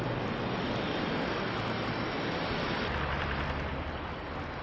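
Steady rushing noise of the erupting Cumbre Vieja volcano on La Palma, with a faint low hum beneath; the sound changes abruptly about three seconds in.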